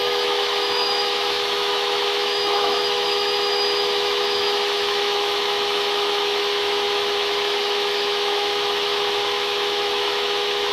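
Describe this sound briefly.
Table saw running and cutting a long strip of wood.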